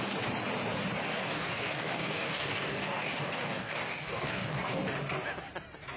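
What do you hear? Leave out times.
Wrecked front-loading washing machine clattering and rattling continuously, its torn-loose drum and broken parts still going against the concrete after a spin cycle with a large stone inside burst the cabinet apart.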